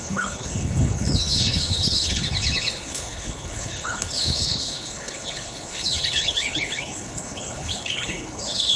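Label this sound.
birds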